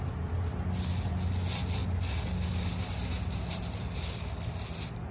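Thin plastic bag crinkling in a hand for a few seconds as chopped vegetables are shaken out of it, over a low steady rumble.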